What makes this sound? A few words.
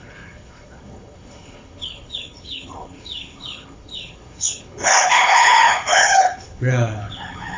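rooster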